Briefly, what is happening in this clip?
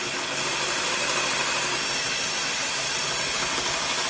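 Electric hand mixer running steadily, its beaters whipping instant coffee, sugar and hot water into foam in a glass bowl.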